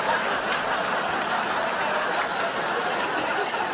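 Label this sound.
audience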